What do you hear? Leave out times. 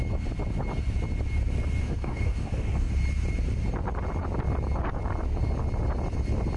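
Low steady rumble of the container ship MOL Paradise under way close by, with wind buffeting the microphone and water washing against the breakwater. A thin steady high whine sits over it.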